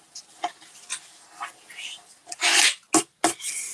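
Scored cardstock being folded and pressed flat by hand: light paper rustling and scraping with a few soft taps, the loudest rustle a little before three seconds in.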